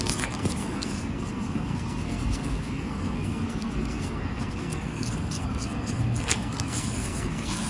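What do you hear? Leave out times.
Plastic fine-tooth comb scratching and scraping across the scalp through thick hair, lifting dandruff flakes loose: faint, irregular scratching strokes.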